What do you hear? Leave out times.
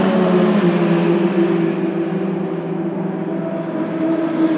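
Engines of small open-wheel formula race cars running at speed on the circuit.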